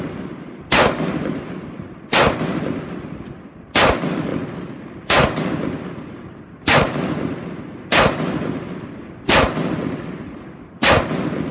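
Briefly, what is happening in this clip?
Semi-automatic fire from an AR-15 rifle converted to external-piston operation with an Osprey 416 kit, shooting 5.56 ammunition.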